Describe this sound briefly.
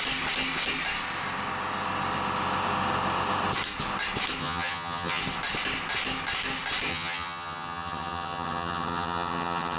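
A home-built pneumatic power hammer with a 70 lb solid steel head strikes a red-hot steel bar in closed forging dies.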